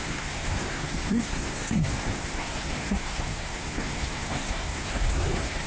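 Light drizzle falling, a steady faint hiss with scattered soft ticks, and a few faint voices about a second in.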